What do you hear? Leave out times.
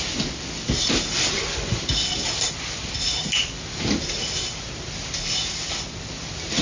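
Hairbrush strokes through long, dry hair.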